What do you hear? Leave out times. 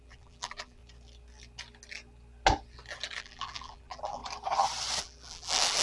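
Crisp scraping and rustling strokes as the outer leaves are pulled off a head of cabbage.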